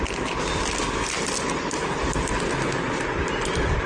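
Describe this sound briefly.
Clear plastic sleeves crinkling and rustling as small wrapped artworks are handled, in scattered sharp crackles.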